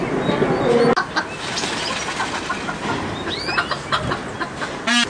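Chickens clucking, with a few high chirps in the middle and one short, loud squawk about four and a half seconds in.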